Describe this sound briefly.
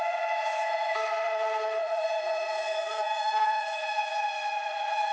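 Whistles of several steam locomotives blowing at once in a long, overlapping chord, individual whistles joining and dropping out so the chord keeps shifting in pitch.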